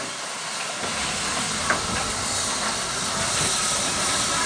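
Steam locomotive approaching slowly, tender-first: a steady hiss of steam over a low rumble of wheels on the rails, growing louder, with a single click about one and a half seconds in.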